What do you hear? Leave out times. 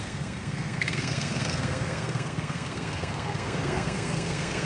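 Light street traffic, mostly motorbikes and scooters, running past, with a low rumble throughout and a few short horn toots.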